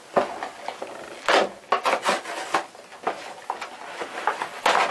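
Brown wrapping paper and cardboard packaging being torn and pulled apart by hand: irregular rustling and crackling, with two sharp, loud rips about one and a half seconds in and near the end.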